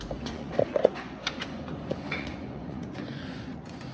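Scattered light clicks and scrapes of a pry tool working the plastic retaining tabs of a BMW 8 Series front grille, with a few sharp ticks about a second in and a couple more near two seconds.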